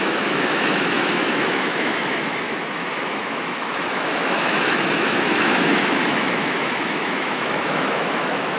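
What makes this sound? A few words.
waves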